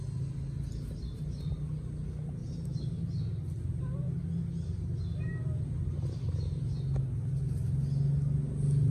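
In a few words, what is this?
car engine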